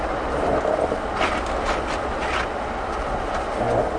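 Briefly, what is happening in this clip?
Mercury Grand Marquis driving on a snow-covered highway, heard from inside the cabin: a steady low rumble of tyres and road.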